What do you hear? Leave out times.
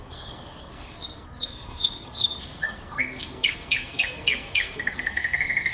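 Common nightingale singing: varied phrases of fast repeated notes, trills and whistles, separated by short pauses. Two phrases end in a long buzzing note that swells in loudness.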